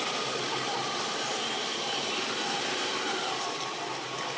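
Steady outdoor background hiss, dense and even, with a few faint short tones over it.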